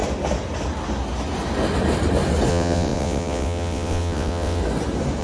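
Container-loaded railroad flatcars rolling past close by: a steady rumble of steel wheels on the rails, with occasional wheel clicks.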